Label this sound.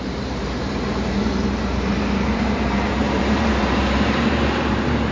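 railway car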